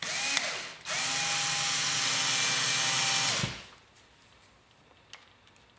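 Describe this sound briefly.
Small cordless drill-driver whirring.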